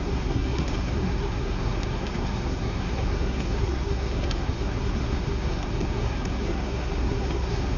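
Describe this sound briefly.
A kei car's engine idling steadily, heard from inside the cabin.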